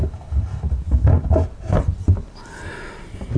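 Handling knocks and light taps of a drawer front being set against the cabinet and pressed into place by hand, with a quick run of knocks in the middle and some rubbing of hands on the panel.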